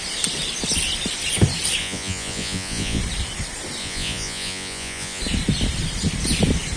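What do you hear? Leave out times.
Many small birds chirping in the woodland.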